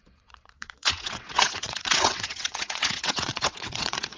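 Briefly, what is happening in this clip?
Foil hockey card pack wrapper being torn open and crinkled by hand.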